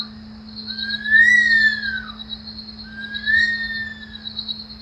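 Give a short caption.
Bush stone curlew calling.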